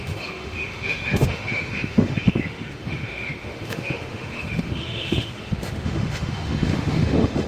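Street background of indistinct voices and passing traffic, with a high, thin tone sounding on and off.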